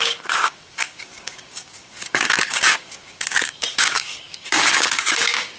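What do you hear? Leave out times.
Hammer blows crushing the plastic housing of a washing machine solenoid coil. There are four bursts of crunching with single knocks between them, as the casing breaks apart to free the copper winding.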